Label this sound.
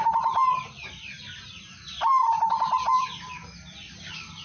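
zebra dove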